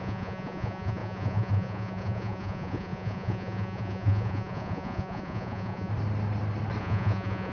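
A steady low hum that holds one pitch throughout, over a faint even background noise.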